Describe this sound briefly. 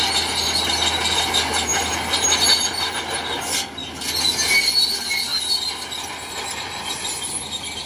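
Crawler bulldozer working: a steady engine drone under high squealing from its steel tracks, with a few sharp clanks.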